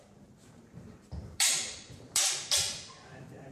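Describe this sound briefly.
Swords clashing in sparring.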